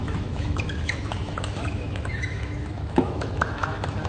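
Table tennis ball clicks as a rally ends, with short squeaks of shoes on the court floor. About three seconds in comes one sharp louder click, then a couple of quicker, fainter ones, like the loose ball bouncing to rest.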